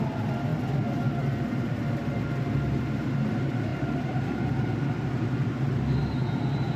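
Volleyball arena crowd keeping up a loud, steady din of shouting and noise-making, a sustained 'minute of noise' rather than a minute of silence.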